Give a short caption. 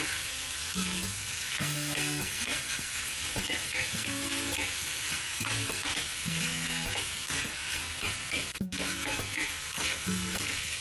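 Ground pork with diced potato and carrot sizzling steadily in a stainless steel pan, stirred and scraped with a spatula, giving frequent short scrapes and clinks against the pan.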